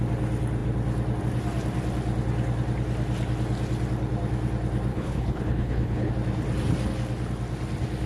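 A tour boat's engine running steadily with a low hum, heard from on board, with wind and water noise over it.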